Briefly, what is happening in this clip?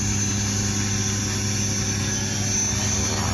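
Radio-controlled model helicopter hovering: a steady drone of rotor blades and motor with a high whine.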